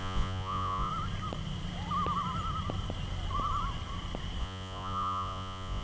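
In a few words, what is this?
animal calls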